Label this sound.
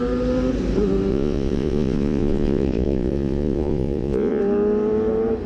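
truck engine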